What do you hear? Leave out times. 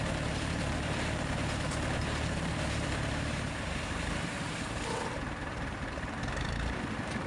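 Farm tractor diesel engines running steadily, first a tractor pulling a loaded hay trailer.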